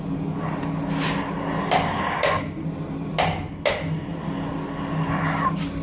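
Four sharp clicks or knocks in two pairs, each pair about half a second apart, over a steady low hum.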